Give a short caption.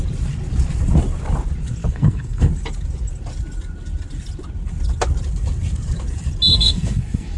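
A car driving along.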